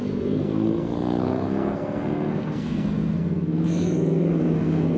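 A car engine running steadily at a low, even pitch, growing a little louder near the end.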